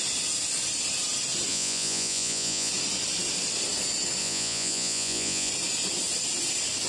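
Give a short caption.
W12-8x1500 CNC four-roll plate rolling machine running as its side support arm is raised.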